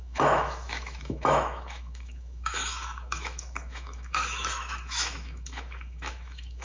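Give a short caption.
Eating ramyun from a stainless steel pot: noodles slurped in several short bursts, with chewing in between.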